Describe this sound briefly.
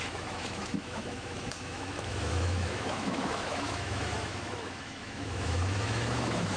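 Ram 1500 Rebel pickup driving through mud and water: a dense, loud rush of splashing and tyre noise over a low rumble that swells and fades several times.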